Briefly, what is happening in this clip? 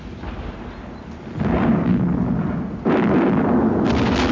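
Field guns firing again and again, with shells bursting.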